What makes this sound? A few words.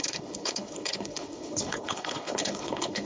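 hand tools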